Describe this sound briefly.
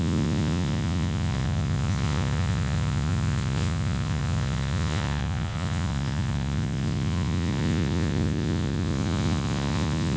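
Gravely garden tractor's engine running as the tractor plows snow.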